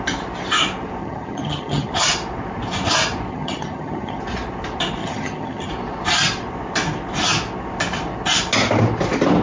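Hand file being stroked across a garden pruner's blade to sharpen it: short, irregular scraping strokes of metal on metal, coming faster in the second half.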